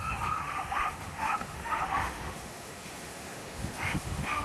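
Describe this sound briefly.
A dog barking in runs of short, quick yaps, with pauses between the runs. A low rumble comes and goes under it.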